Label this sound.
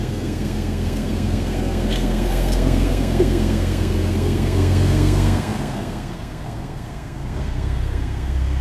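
engine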